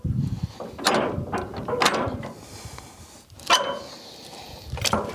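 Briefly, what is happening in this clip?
Steel clanks and clicks from a sawmill's log clamp being set against a log on the mill bed and a steel cant hook being handled.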